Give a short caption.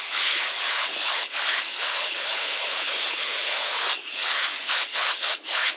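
Double-action airbrush spraying paint in short passes while shading.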